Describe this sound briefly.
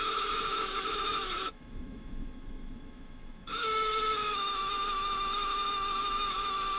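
Small electric pan-and-tilt motors of a remote-control magnetic roof spotlamp whining as the lamp is moved about: a run of short stop-start bursts.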